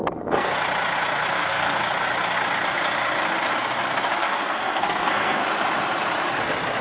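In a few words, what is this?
machine engine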